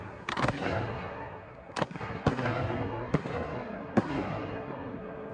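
Large aerial firework shells launching and bursting: a string of sharp loud bangs, one double, roughly a second apart, each trailed by a long rolling echo.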